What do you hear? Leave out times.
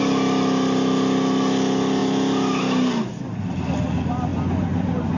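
V8 street-race car doing a burnout.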